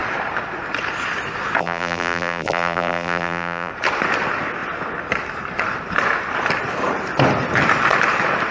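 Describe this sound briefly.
Ice hockey play close to the net: skate blades scraping and carving the ice, with sharp clacks of sticks and puck striking the ice, pads and boards scattered throughout.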